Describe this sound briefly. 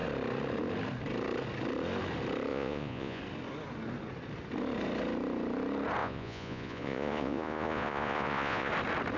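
Enduro motorcycle engine revving up and down through the gears while being ridden off-road, heard from a helmet-mounted camera.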